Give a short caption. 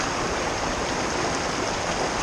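Running stream water, a steady rush.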